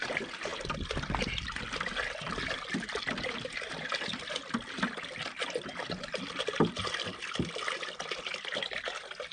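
Deionised water being poured into coolant concentrate to make a 50/50 coolant mix, a steady pour with small splashes that tails off and stops about nine seconds in.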